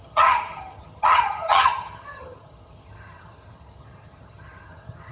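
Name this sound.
dog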